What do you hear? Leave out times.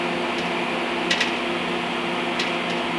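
Steady hum of an electric stick welder left switched on between beads, with a few faint clicks.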